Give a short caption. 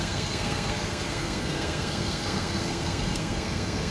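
Steady print-shop machinery hum and rush, continuous and even, with no distinct clicks or knocks standing out.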